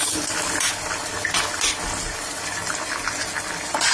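Liquid bubbling at a low boil in pots on a stove. Two sharp clicks come about one and two seconds in.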